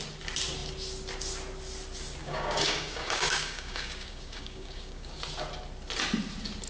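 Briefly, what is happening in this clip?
A sheet of origami paper being folded and creased by hand.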